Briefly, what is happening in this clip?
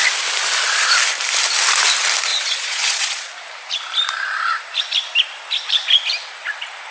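Green pigeons (punai) calling in a tree: short phrases of whistled, warbling notes, the first ones rising in pitch.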